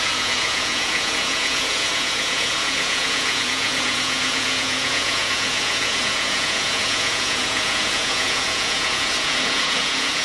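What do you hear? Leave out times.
A home-built horizontal band sawmill running steadily, its engine and blade making a dense, even noise.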